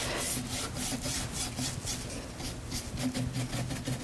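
A chip brush's bristles rubbing over an ornate picture frame in quick, repeated strokes as dark glaze is dry-brushed on, each stroke a faint scratchy swish. A faint low hum lies under it.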